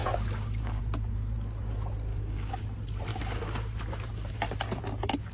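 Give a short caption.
Water splashing and dribbling in scattered small bursts as a hooked fish thrashes at the surface and is scooped up with a landing net, over a steady low hum.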